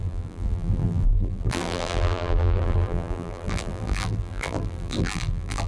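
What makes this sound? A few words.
rifle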